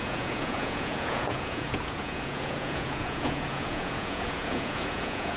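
Steady background hiss of a busy shop, with a few light taps of a sashimi knife against a plastic cutting board as a flatfish fillet is cut.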